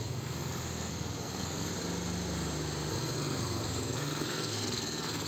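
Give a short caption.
A small engine running steadily throughout, its pitch stepping up and down now and then.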